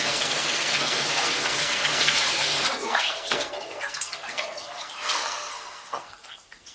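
Bathtub tap running hard into the tub with a steady low pipe hum, cut off abruptly about two and a half seconds in. After that, softer splashing and dripping as the wet dog is washed by hand.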